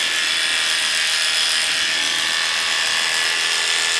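Cordless electric dog clippers with a number 10 blade running with a steady buzz while shaving the hair on a poodle's muzzle.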